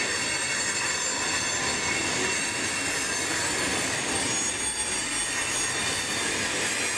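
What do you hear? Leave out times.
Freight train of loaded open-top hopper cars rolling past at speed through a grade crossing: steady, loud wheel-on-rail running noise.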